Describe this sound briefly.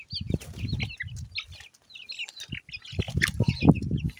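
A flock of young chicks cheeping constantly in quick, high chirps as they feed together at a feeder.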